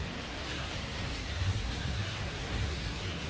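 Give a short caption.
Heavy rain pouring steadily onto the ground, plants and roofs, an even hiss of falling water.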